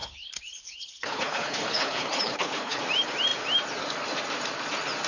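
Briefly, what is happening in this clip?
Birds chirping, a couple of sharp clicks.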